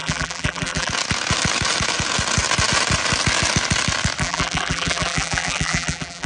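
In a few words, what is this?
fireworks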